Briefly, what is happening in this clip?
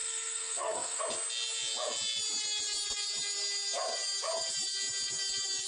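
Dremel rotary tool running at full speed with a steady high whine, its cutting disc scoring through the plastic of a headlight housing.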